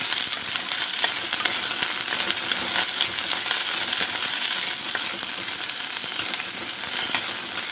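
Okra pieces sizzling in hot oil in a clay pot as they are sautéed, with a steel spoon stirring them and clicking against the pot now and then.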